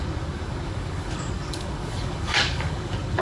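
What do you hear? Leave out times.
Clicks and knocks of melamine-faced engineered-wood cabinet parts being handled and fitted together during assembly.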